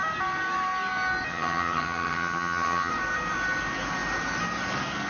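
An Italian ambulance's two-tone siren, alternating between a high and a low pitch. It cuts off suddenly near the end.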